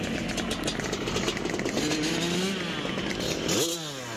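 Vintage motocross bike engines running, one engine's pitch creeping up, then a sharp throttle blip that revs up and drops back near the end.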